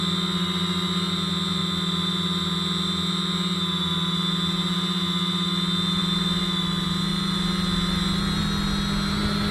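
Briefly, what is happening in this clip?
Quadcopter's electric motors and propellers humming steadily, heard close up from the camera mounted on the craft. The pitch wavers slightly a few times as the motor speed changes.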